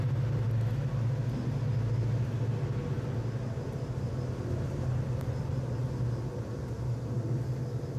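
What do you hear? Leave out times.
Wind buffeting the phone's microphone.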